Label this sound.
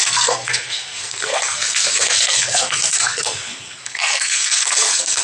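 water sloshing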